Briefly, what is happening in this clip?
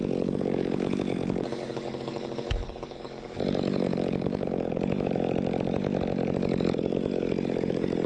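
Gas chainsaw running at full throttle as it cuts through a fir trunk, its pitch wavering under load.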